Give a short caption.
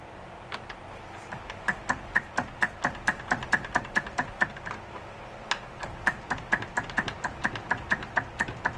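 Socket ratchet clicking rapidly in runs as it is swung back and forth on the alternator-rotor bolt of a seized motorcycle engine, trying to rock it free.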